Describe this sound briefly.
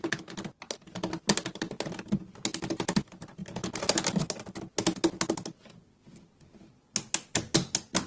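Lego Technic plastic parts clicking and rattling as they are handled and snapped together.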